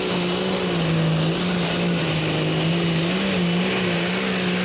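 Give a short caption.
Competition pulling tractor's engine running flat out under load from the weight-transfer sled, its pitch wavering up and down.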